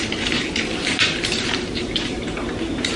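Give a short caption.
Fried chicken legs being pulled apart and eaten: short, irregular wet tearing and chewing sounds.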